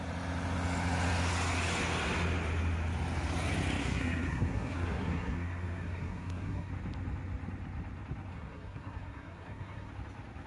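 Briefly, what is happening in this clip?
Road traffic engines: a steady low engine hum.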